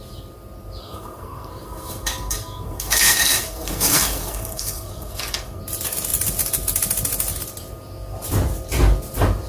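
Crushed ice being tipped out of a kitchen towel into a bowl: a few knocks, then a rattling patter of ice pieces for about two seconds, and more knocks near the end.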